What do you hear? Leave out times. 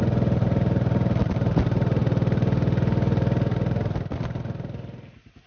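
Royal Enfield Classic 350 single-cylinder engine running under way, loud and steady.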